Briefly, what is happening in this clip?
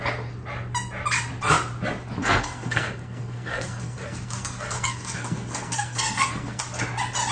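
Pet dogs whimpering and barking, with many quick clicks and taps throughout.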